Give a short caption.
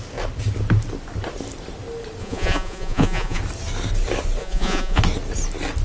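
Close-miked eating: biting and chewing pieces of curried meat with rice, with many sharp crunching clicks throughout.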